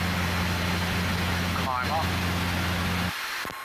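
Light aircraft piston engine at climb power, heard as a steady low drone that starts abruptly and cuts off about three seconds in. A single sharp click follows near the end.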